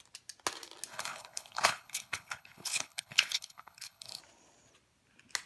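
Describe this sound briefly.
Paper packaging handled and torn open by hand: a quick run of crinkles, rips and small crackles.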